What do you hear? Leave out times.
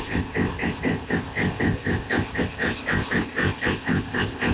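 LMS Royal Scot class three-cylinder 4-6-0 steam locomotive 46100 'Royal Scot' working through the station, its exhaust beating rapidly and evenly.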